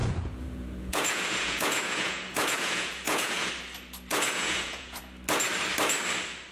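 ADC 9mm pistol-calibre competition carbine firing about nine shots at an uneven pace, each report ringing on in the reverberant range, with short high metallic rings after several shots. A brief low rumble comes just before the first shot.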